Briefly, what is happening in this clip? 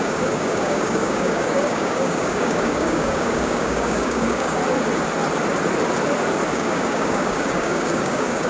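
Heavy rain falling steadily, a dense, even hiss of drops with no let-up.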